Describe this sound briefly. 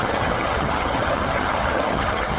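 River rapids rushing steadily over rocks.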